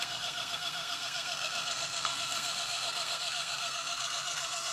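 Battery-operated toy car's small electric motor running, a steady whine with a fast, even warble.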